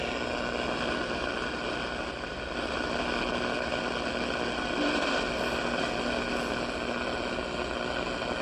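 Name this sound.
radio static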